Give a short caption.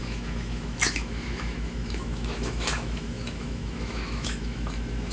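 Close-miked chewing of creamy chicken alfredo pasta: soft wet mouth sounds and scattered sharp little clicks, over a steady low hum.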